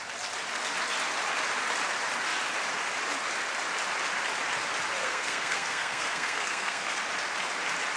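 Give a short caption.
The orchestra's last chord dies away.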